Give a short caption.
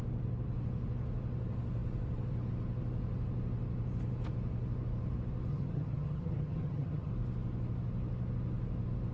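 Steady low drone of a semi truck's diesel engine and road noise inside the cab at highway cruise. Indistinct voices come and go through the first two-thirds.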